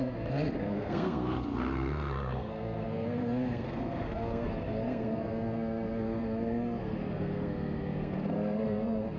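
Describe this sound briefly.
Motocross bike engine revving hard and shifting gears on a dirt track.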